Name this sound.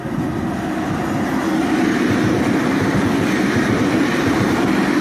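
freight train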